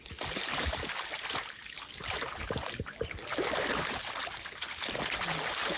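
Lions wading and stepping through shallow muddy water: faint, irregular splashing and sloshing, loudest about five and a half seconds in.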